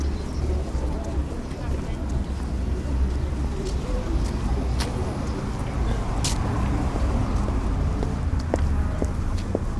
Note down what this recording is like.
Walkinth through rows of merchants near "Jubileum" market in Barnaul. Voices in Russian, commercials, cars, ambient noise.